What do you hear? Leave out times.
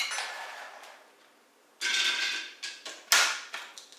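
Salted almonds rattling into the plastic bowl of a Cuisinart food processor in short bursts.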